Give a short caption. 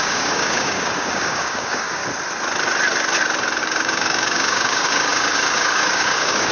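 Go-kart engine running hard on a lap, heard from on board, its note sliding up and down as the kart brakes for corners and accelerates out of them, with brief dips in loudness a few times.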